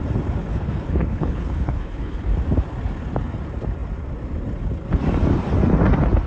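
Vehicle driving on a mountain road: a steady engine and road rumble with wind on the microphone and a few light knocks, growing louder about four and a half seconds in.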